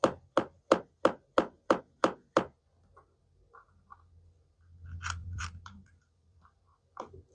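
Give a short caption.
Plastic toy knife tapping on a plastic toy apple and cutting board.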